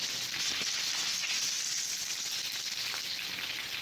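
Fish steaks shallow-frying in hot oil in a pan: a steady sizzle with scattered small pops.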